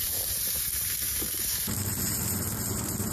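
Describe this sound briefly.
Dove breasts sizzling in oil in a small cast iron skillet on a gas burner: a steady frying hiss.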